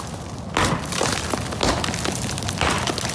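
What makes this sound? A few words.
sledgehammer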